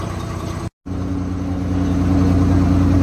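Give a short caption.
Ashok Leyland six-wheeler truck's diesel engine idling, a steady hum heard from inside the cab.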